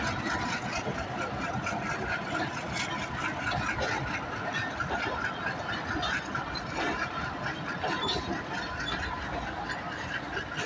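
Pakistan Railways passenger coaches rolling past on the track, a steady rumble broken by a few sharp clacks of wheels over rail joints.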